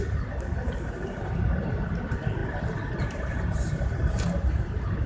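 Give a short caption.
Busy exhibition-hall background: indistinct voices over a steady low rumble, with a few sharp clicks.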